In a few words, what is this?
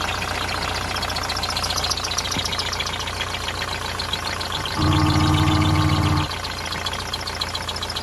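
diesel engine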